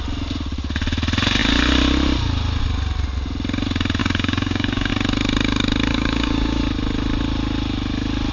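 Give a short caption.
Yamaha Raptor 350 ATV's single-cylinder four-stroke engine running while being ridden, the throttle opened and eased off several times.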